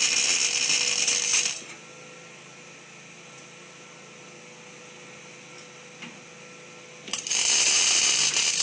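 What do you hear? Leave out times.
Electric arc welding on steel bar: three spells of crackling arc.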